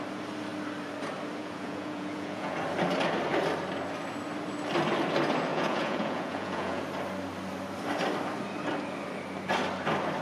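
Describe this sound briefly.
Tracked hydraulic excavator's diesel engine running steadily under load, with repeated clanks, scrapes and crashes as its steel bucket handles and drops large slabs of broken concrete.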